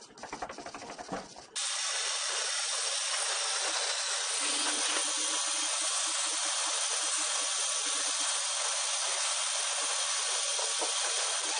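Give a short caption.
A stiff hand brush scrubbing a motorcycle engine casing.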